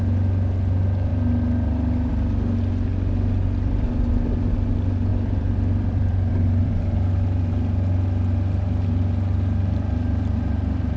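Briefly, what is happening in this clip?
Suzuki 2.5 hp single-cylinder four-stroke outboard running steadily, pushing a small fiberglass dinghy along. It makes a low, even engine drone with a fainter high whine above it, and the pitch holds constant throughout.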